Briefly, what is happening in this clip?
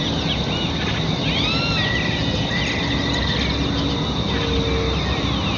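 Campo flickers calling.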